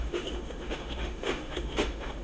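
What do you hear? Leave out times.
A person chewing mouthfuls of crunchy food.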